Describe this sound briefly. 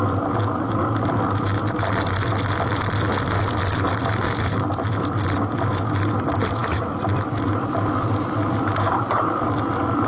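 Steady wind and road rumble on a bicycle-mounted camera riding in a road race, with a constant low hum underneath.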